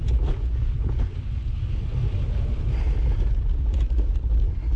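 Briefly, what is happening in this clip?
Wind rumbling over the microphone of a camera riding along on a moving mountain bike, with scattered clicks and knocks from the bike rattling over the trail.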